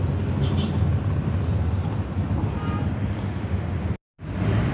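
Steady low rumble of motor traffic and vehicle engines, broken by a brief dropout to silence about four seconds in.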